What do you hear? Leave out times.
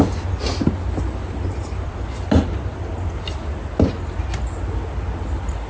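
Steel axe striking and splitting firewood.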